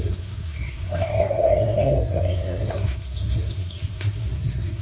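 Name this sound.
monkey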